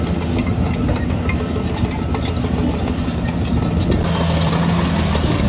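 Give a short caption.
Heavy earthmoving machine's diesel engine running steadily under load.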